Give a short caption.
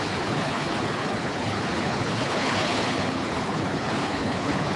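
Rushing water.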